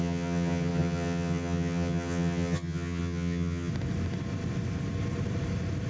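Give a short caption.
Cabin noise of a Boeing 787-8 taxiing.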